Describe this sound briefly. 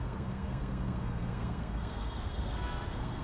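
Steady city street traffic: car engines rumbling low and tyres hissing as vehicles pass.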